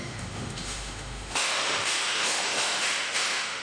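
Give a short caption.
Irregular sharp metallic knocks and clanks, a dozen or so at uneven spacing, from parts of a sachet packing machine being worked by hand while it is adjusted for a different sachet size.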